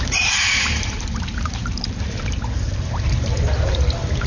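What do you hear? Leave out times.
Rainwater runoff trickling and pouring steadily down an earthen bank into a fish pond.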